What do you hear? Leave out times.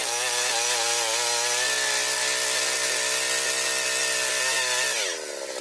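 Small two-stroke, single-cylinder, air-cooled engine of a Takyo TK-3P push-type earth auger running steadily at high speed while it drills into hard ground, with a few brief knocks.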